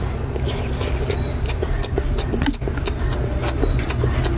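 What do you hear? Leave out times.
Close-miked eating sounds: wet chewing and lip smacks, and fingers squishing rice into oily mutton fat curry, heard as a rapid, irregular run of small wet clicks.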